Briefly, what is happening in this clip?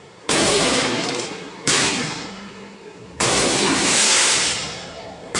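Aerial fireworks bursting.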